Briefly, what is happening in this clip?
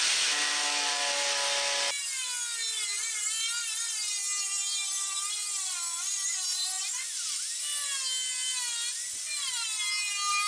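Angle grinder with a thin 2 mm cutting disc cutting through a rusted steel car body panel: a hiss of cutting under a whine that wavers up and down in pitch as the disc bites.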